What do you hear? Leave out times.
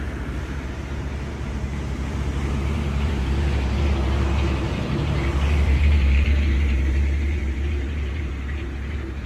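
Road traffic on a bridge.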